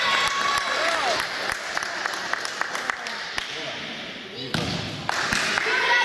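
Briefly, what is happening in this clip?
Voices echoing in a school gym during a volleyball match.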